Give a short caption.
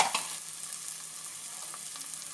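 Onions, green chillies and tomato frying in ghee with turmeric and chilli powder in a non-stick pan over a low flame: a steady sizzle.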